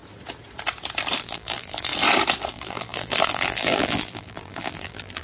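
Foil wrapper of a Topps Chrome trading-card pack crinkling and tearing as it is opened. The crackling starts about a second in and is loudest about two seconds in and again near four.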